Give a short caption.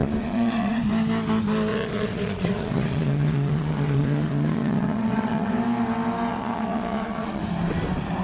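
Autograss racing cars' engines running hard on a dirt track, the note rising and falling as they lap.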